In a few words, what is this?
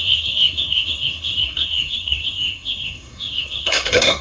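bird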